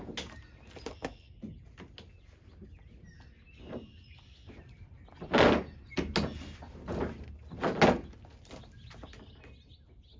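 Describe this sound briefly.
Irregular knocks, clicks and clatter as the portable cot's shock-corded metal leg poles and clip brackets are handled and fitted into the cot frame, with a few louder clunks. Birds chirp faintly in the background.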